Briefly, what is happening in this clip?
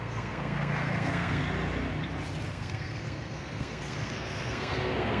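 Outdoor background noise.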